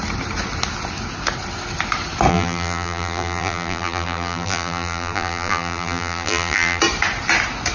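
Hot oil tempering of mustard seeds, cumin and curry leaves sizzling softly in a clay pot as leftover rice is tipped in, with a plastic spatula scraping and tapping the rice off a perforated steel colander. The clicks are scattered at first and come in a quick run near the end.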